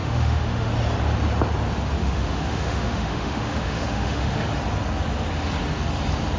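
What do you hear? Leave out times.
Street traffic.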